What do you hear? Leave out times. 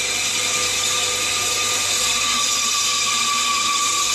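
A steady mechanical hum with a constant whine through it, like a motor running.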